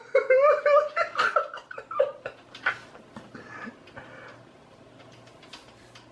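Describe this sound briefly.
People laughing hard.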